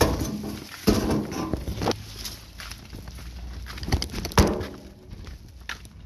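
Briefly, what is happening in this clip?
A loaded wheelbarrow being pushed along, its wheel and metal frame rattling with irregular clicks and knocks, with footsteps.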